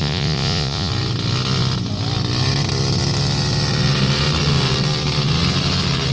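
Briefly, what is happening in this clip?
Two or more dirt bike engines revving up and down without a break as the bikes labour up a deep mud climb, their pitch rising and falling with the throttle.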